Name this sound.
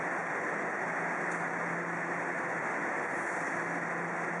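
subway train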